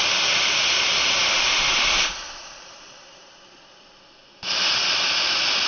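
Two bursts of compressed air hissing from a Mares XR power inflator as its inflate button is pressed, each about two seconds long, starting abruptly and trailing off. The valve has malfunctioned, so the air comes straight back out through the mouthpiece instead of staying in the wing.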